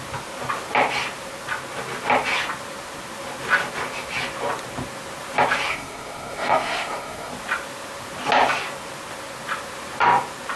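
Kitchen knife slicing a tomato on a wooden cutting board: short knocks of the blade against the board, roughly one a second, with two louder knocks near the end.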